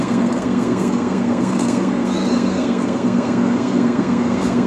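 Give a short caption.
Young kittens mewing: about six short, high-pitched mews spaced out over the stretch, each rising and falling in pitch, with a few faint clicks and a steady low hum underneath.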